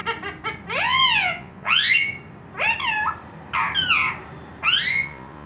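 Indian ringneck parrot calling: a quick chatter of short notes at the start, then five drawn-out calls about a second apart, each rising then falling in pitch.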